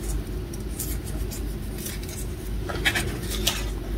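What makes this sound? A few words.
paper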